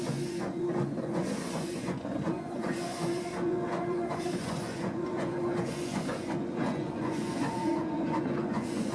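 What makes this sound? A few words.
steam locomotive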